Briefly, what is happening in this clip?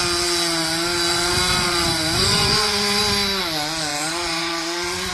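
Stihl MS 362 two-stroke chainsaw at full throttle cutting into a standing conifer trunk, its pitch dipping and recovering as the chain loads up in the wood.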